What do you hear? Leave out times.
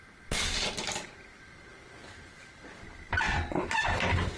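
A single sharp crack from a .22 air rifle pellet shot striking a 15 mm PVC pipe.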